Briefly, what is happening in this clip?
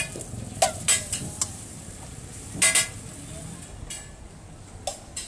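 Metal spatula clanking and scraping against a large flat steel griddle in sharp, ringing, irregular strikes, over a steady sizzle of burger patties and buns frying on the hot plate.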